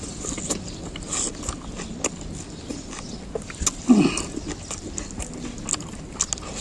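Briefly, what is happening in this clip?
Close-up chewing and mouth sounds of a man eating chicken curry with his fingers: many small wet clicks and smacks as he chews.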